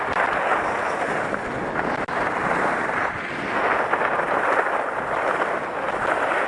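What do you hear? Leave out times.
Rushing noise of skiing downhill.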